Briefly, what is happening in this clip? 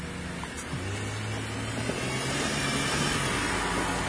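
Engines of 4x4 off-road vehicles crawling up a rocky track one after another, revving up and dropping back in pitch as they climb.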